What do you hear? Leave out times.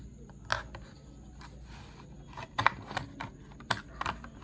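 A Hot Wheels blister pack being cut open with a folding knife: irregular clicks, crackles and scrapes of stiff plastic and card.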